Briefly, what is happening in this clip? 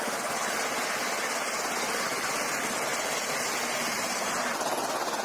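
Loud, steady aircraft engine noise that changes abruptly several times.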